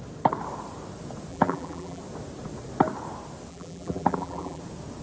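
Tennis rackets striking the ball in a baseline-to-net rally, four sharp hits about a second and a half apart.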